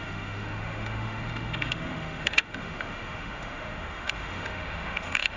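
Hot-rod saloon car's engine running with a steady low rumble as it moves off along the street, swelling slightly a second or so in. A few sharp clicks come through about halfway and near the end.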